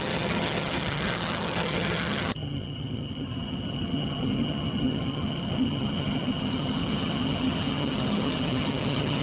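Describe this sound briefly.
SKM electric multiple-unit commuter trains.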